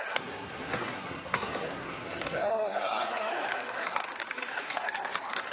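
A crowd of BMX riders shouting and cheering, loudest about two and a half seconds in, over sharp knocks and clatter of bikes hitting the pavement, which come thick and fast near the end.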